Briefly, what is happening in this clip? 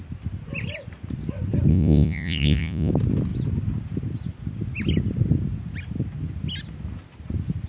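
Red-cowled cardinal singing: a run of short, quick chirping and whistled notes repeated through the whole stretch.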